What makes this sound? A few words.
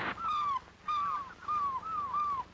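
seagull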